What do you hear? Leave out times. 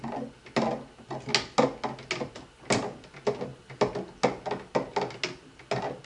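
Long stirring rod clicking and knocking against the neck of a 5-gallon glass carboy while stirring cider, in rapid, uneven strokes. This is the stir that mixes the Sparkolloid fining agent and potassium metabisulfite through the cider.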